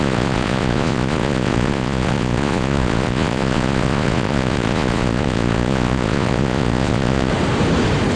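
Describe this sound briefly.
Loud, steady rush of a whitewater rapid around a kayak running it, heard close from the boat.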